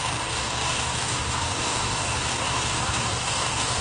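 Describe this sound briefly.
Sawmill log band saw running steadily, a low motor hum under a bright hiss as the blade rips through a log.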